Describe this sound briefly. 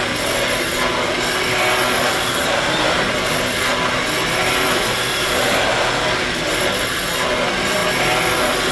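Machine tool cutting metal, running steadily throughout.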